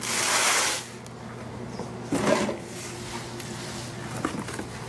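Cardboard storage boxes being moved and handled: a scraping rush a little under a second long near the start, then a shorter scuff about two and a half seconds in and a few light knocks.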